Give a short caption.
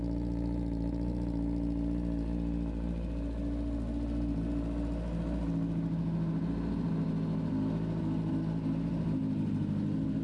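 Kawasaki ZX-10R's inline-four engine idling steadily at an even pitch.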